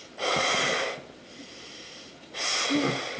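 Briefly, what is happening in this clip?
A person blowing up a balloon by mouth.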